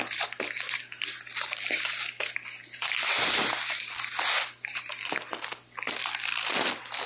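Soft, close rustling and crackling of fur against clothing, with scattered small clicks, as macaques clamber over and groom a person lying down. A longer, louder rustle comes about three seconds in.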